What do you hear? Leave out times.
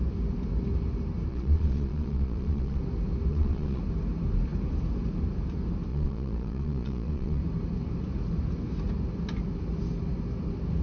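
Steady low rumble heard from inside the cabin of an Airbus A321-231 on the ground, its IAE V2500 engines running, with a faint held engine tone and a few small clicks.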